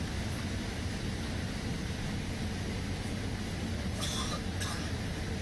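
Steady low rumble of an Airbus A380's engines and rushing air, heard inside the passenger cabin on the approach to landing. Two brief, faint higher sounds come about four and four and a half seconds in.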